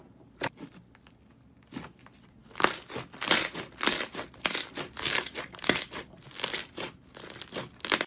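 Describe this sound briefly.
Slime being squeezed, pressed and poked by hand, giving crisp runs of pops, crackles and sticky clicks.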